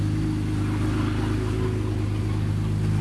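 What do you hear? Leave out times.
Jeep Gladiator pickup's engine running steadily at low revs.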